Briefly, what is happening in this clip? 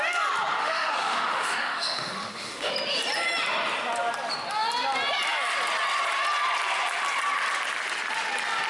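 Basketball dribbled on a hardwood gym floor during a youth game, with players and spectators shouting over it, all in a large, echoing gymnasium.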